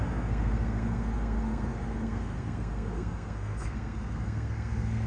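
Steady low engine-like hum and rumble of a running motor or vehicle, with one brief tick about three and a half seconds in.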